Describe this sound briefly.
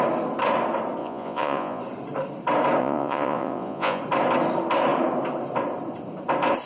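Electric airless paint sprayer running while paint is sprayed.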